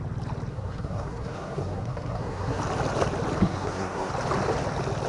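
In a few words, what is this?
waves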